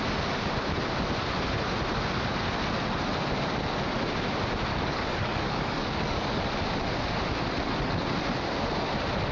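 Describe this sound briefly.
Steady rush of wind over a roof-mounted camera on a truck driving at highway speed, mixed with the hiss and spray of tyres on a wet road. It is an even noise with no breaks or changes.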